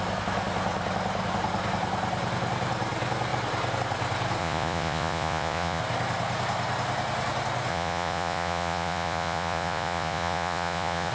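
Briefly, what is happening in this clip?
2006 Harley-Davidson Road King Classic's Twin Cam 88 V-twin.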